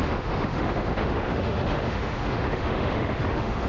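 Steady wind buffeting the microphone over the running noise of a moving passenger train.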